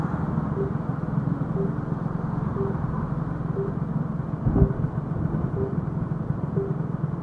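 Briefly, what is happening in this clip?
Street traffic at a city junction.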